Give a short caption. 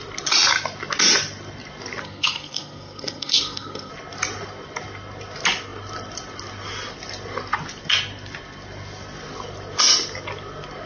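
Close-up wet eating sounds of pounded yam fufu with black soup, eaten by hand: sticky lip smacks and squelches come irregularly, in loose clusters, some of them sharp and loud.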